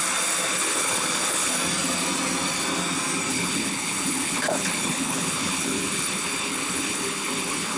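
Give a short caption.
Gas torch flame hissing steadily as it heats a steel fitting for hard soldering.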